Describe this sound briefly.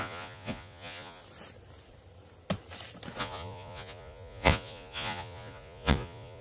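Chopping with a blade.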